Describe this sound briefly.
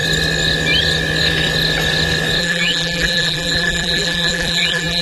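Night chorus of frogs and insects: a fast, evenly pulsing high trill over steady droning calls.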